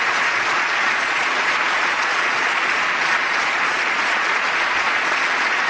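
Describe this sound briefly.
Large audience applauding steadily, a long unbroken ovation.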